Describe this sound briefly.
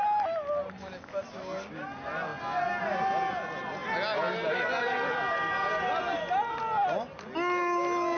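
Men's voices shouting and calling out across a rugby pitch, with several loud drawn-out calls.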